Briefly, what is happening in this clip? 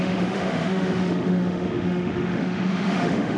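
Engines of racing pickup trucks running hard on a circuit, several at once, with engine notes that rise and fall as the trucks accelerate and lift off through the corners.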